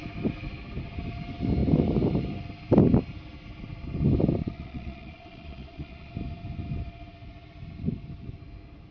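Electric motor and propeller of a small RC airplane running at full throttle as it flies off, a thin steady whine. Low rushes of wind noise on the hat-mounted camera's microphone swell up about one and a half, three and four and a half seconds in.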